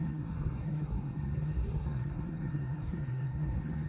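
Steady low engine rumble and hum heard from inside a vehicle, with a constant low drone and no changes in speed or pitch.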